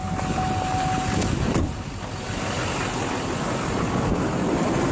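A steady high tone for about two seconds, then a pickup truck door shutting with one loud thud. A fainter click follows later over a steady background hiss.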